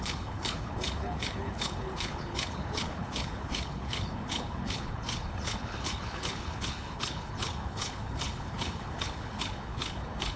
Soundscapes > Urban
Recording of a garden sprinkler, in the background you can hear birds, city-noise, and some people. Zoom F3 Rode NTG-5
birds, garden, lawn, outdoor